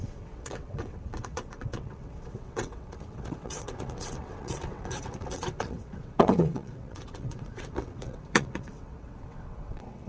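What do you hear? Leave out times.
Socket ratchet clicking and metal tools clinking while the negative terminal clamp of a car battery and a 10 mm bolt under the dash are undone. There are scattered short clicks.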